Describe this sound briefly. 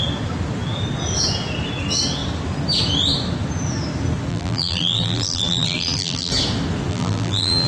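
Oriental magpie-robin singing.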